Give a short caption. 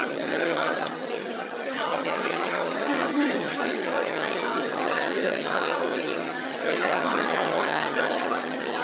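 Indistinct chatter of many people talking at once in a large meeting hall, steady throughout with no single voice standing out.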